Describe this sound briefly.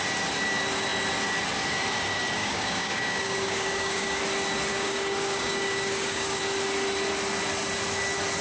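Hoover SteamVac Widepath carpet cleaner running steadily while scrubbing a linoleum floor: an even suction-motor rush with a steady high whine.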